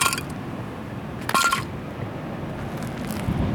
Sound effects > Other
Splott - Rusty Metal Scuffs - Splott Beach Costal Path
fieldrecording, splott, wales